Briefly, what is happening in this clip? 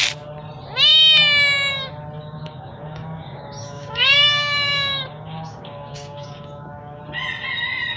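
Domestic tabby cat meowing.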